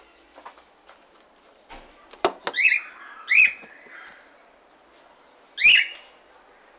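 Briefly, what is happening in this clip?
A bird calling.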